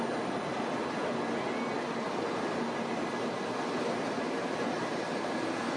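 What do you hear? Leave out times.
A 923 series Doctor Yellow Shinkansen pulling out of the platform, its cars running past with a steady rumble as it gathers speed.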